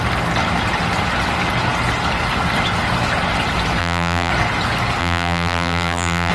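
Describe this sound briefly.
Water trickling and splashing steadily down a small artificial backyard stream, over a low steady hum. A few brief high chirps come through the water sound.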